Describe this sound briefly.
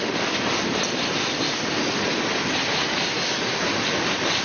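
Coal cars of a unit coal train rolling past, a steady rumble of steel wheels on rail with clicking over the rail joints.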